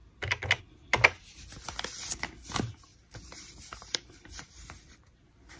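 Separate key presses clicking on a Texas Instruments TI-5045SV desktop calculator, with soft rustling of a paper envelope being handled.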